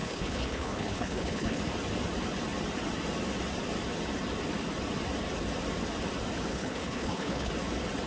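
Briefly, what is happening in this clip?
Shallow stream water rushing and splashing over rocks in small rapids, a steady loud rush that does not change.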